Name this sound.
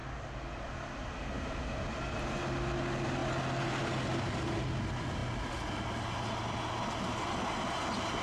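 freight train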